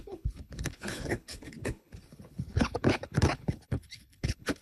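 A dog scratching and pawing at a big inflated ball: quick, irregular scrapes and taps.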